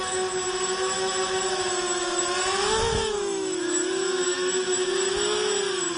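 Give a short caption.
Walkera Runner 250 quadcopter's four brushless motors and propellers whining in flight, heard from close on the airframe.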